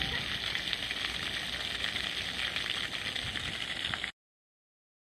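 Steady spattering hiss of a garden-hose water jet hitting the grass. It cuts off abruptly about three and a half seconds in, leaving complete silence.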